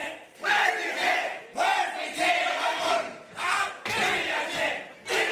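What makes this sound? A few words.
haka chant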